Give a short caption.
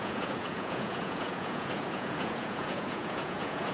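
Matchbox filling and packing machinery running: a steady, rapid mechanical clatter with a high hiss, unchanging throughout.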